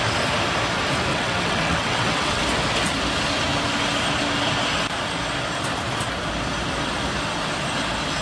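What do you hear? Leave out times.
Steady machine-shop noise from multi-spindle screw machines running, a continuous hiss with occasional faint clicks.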